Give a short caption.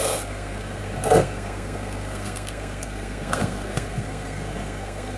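Cardboard box being opened: scissors working through packing tape.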